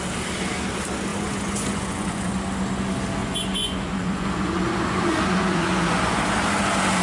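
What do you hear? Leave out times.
Heavy diesel truck engine running steadily under load at low speed, its pitch wavering slightly as it pulls.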